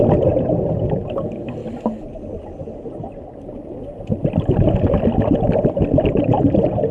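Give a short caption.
Scuba diver breathing through a regulator underwater.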